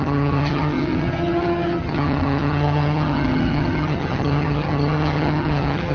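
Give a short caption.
BMW M3 rally car's engine driven hard, the revs rising and falling several times through gear changes and lifts.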